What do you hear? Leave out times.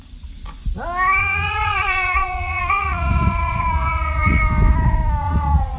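Tabby cat yowling in long drawn-out calls.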